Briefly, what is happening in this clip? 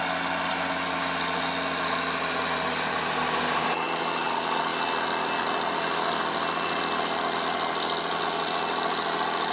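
Massey Ferguson 1200's Perkins six-cylinder diesel running steadily under load while pulling a four-furrow plough.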